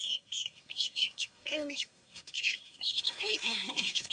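Young chicks, a couple of weeks old, peeping: a fast, continuous run of short, high, arched cheeps from several birds at once.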